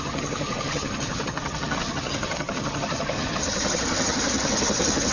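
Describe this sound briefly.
Boeing Chinook tandem-rotor helicopter flying low past, its twin rotors giving a fast, steady chop.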